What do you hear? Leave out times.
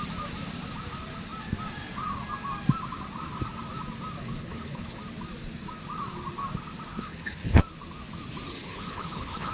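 Many caged zebra doves (perkutut) cooing, their phrases of quick rolling coos overlapping one after another.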